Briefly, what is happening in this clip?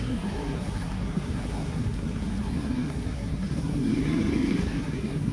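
Steady low rumble of slow street traffic heard from inside a car's cabin, with motorbikes passing close by and a few short clicks and knocks.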